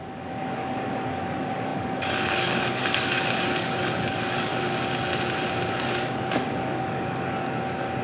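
Stick-welding arc on a 1/8-inch 7018 electrode at 120 amps, starting about one and a half seconds in and crackling and hissing for about four seconds, then cutting out suddenly as the electrode freezes to the plate: the amperage is a little cold.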